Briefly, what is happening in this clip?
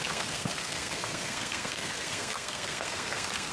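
Small ice pellets falling hard on a wooden deck and woodland: a dense, steady patter with many sharper ticks from single hits.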